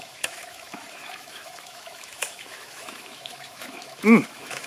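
Wind rushing over the microphone, with a few light clicks of food packets being handled, and one short, loud pitched sound about four seconds in that falls steeply in pitch.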